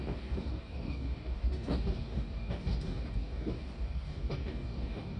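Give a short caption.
Seibu 2000 series electric train heard from inside the car while running: a steady rumble of wheels on rail, with repeated clicks and knocks as the wheels pass over rail joints.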